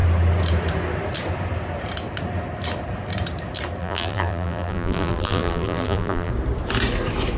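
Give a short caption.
Scattered light clicks and taps of small plastic parts and wire leads being handled: a cordless drill's trigger switch and alligator-clip test leads.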